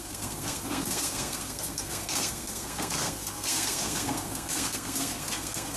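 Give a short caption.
Fishing boat's engine running with a steady low drone under a constant hiss of rushing water and spray.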